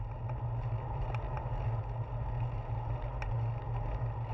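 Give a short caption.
Steady wind buffeting and rolling vibration picked up by a handlebar-mounted GoPro Hero 4 on a moving bicycle. The heavy low rumble is broken by a few sharp knocks as the bike jolts over bumps in the concrete path.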